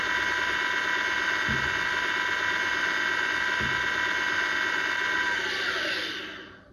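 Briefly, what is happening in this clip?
Sound decoder of a Minitrix N-scale SNCF BB 9200 electric locomotive model playing one of its electric-locomotive machinery sounds.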